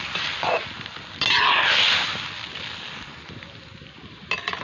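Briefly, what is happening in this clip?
A spatula stirring and scraping fish curry in a steel wok.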